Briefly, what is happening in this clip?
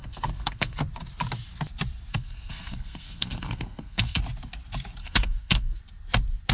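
Hard plastic steering column covers being handled and fitted back together: a steady run of light clicks and knocks.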